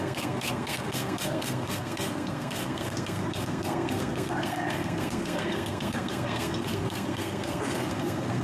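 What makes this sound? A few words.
scraping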